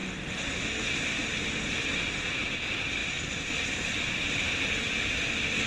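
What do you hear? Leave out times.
Steady wind rush and road noise from a car driving at speed, heard by a camera mounted outside on the car's body beside the side mirror.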